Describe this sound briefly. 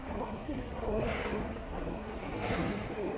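Outdoor riverside ambience: wind buffeting the microphone over a steady rumble of road traffic.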